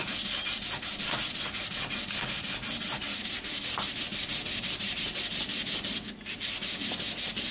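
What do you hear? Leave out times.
A turned wooden spindle being hand-sanded along the grain with fine 360-grit sandpaper.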